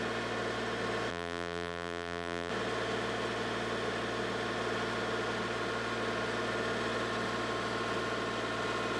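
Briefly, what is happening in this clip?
Kubota L3301 tractor's three-cylinder diesel engine running steadily at low, even speed, with no revving.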